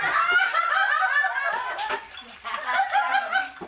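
Several people laughing and chatting together, with a brief sharp click about two seconds in.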